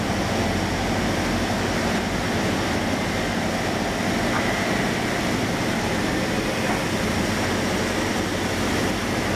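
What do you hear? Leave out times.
Industrial wood-sawing machine running steadily, its blades and feed rollers working timber, with a dense, even mechanical noise throughout.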